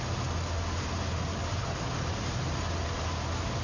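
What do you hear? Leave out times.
Speedboat under way: a steady drone from its engines over the rush of water from the wake.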